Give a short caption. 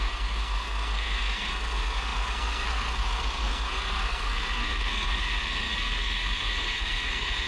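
Onboard sound of a racing kart at speed: its engine running steadily under heavy wind rumble on the kart-mounted camera's microphone.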